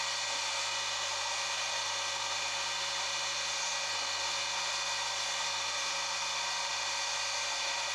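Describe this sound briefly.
Jewellery polishing motor running with its buffing wheel spinning, a steady whir with a low hum, as a silver pendant is pressed against the wheel to polish it.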